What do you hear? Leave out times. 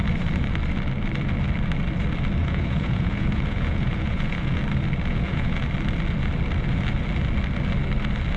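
Car driving on a wet road, heard from inside the cabin: steady engine and tyre noise.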